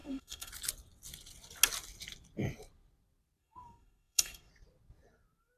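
A few sharp clicks and short crackling rustles, irregular and spaced by quiet gaps, with the loudest click a little over four seconds in.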